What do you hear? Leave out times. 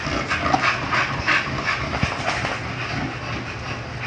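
American Bully stud dog panting during manual semen collection.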